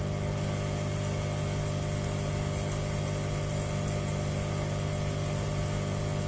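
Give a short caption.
Steady low electrical hum of a homemade protein skimmer's pump running on a small saltwater aquarium, with a faint even hiss.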